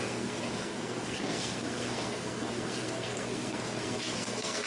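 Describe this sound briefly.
Classroom room tone during a quiet spell: a steady low hum with scattered small knocks, taps and rustles from the seated class.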